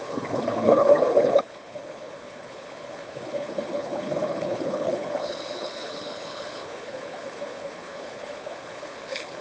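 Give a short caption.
Underwater sound of a scuba diver breathing through a regulator: recurring hissing breaths and gurgling bursts of exhaled bubbles over a steady low hum.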